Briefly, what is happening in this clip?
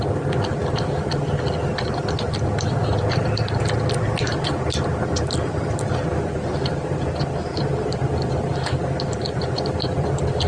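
A person eating.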